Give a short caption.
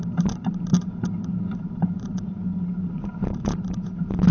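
Bicycle riding over a rough dirt road, heard from a camera on the moving bike: wind noise on the microphone and constant rattling and bumping.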